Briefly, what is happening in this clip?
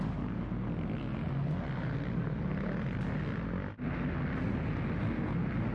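Several motocross bike engines racing past, their pitch rising and falling with throttle through the turns.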